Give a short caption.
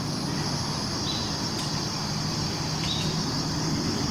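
Steady shrill chorus of insects in the woods.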